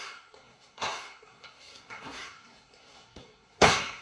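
Punches and kicks landing on a hand-held striking pad: a series of sharp slaps about a second apart, the loudest near the end, each with a short echo.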